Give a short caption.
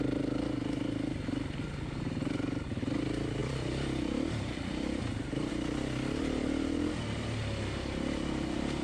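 Vintage vehicle engine running under way, its pitch rising and falling with changes in throttle and gear.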